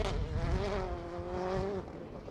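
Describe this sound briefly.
Citroën C3 Rally2 rally cars' turbocharged 1.6-litre four-cylinder engines running hard on stage, revs rising and falling again and again through gear changes and corners.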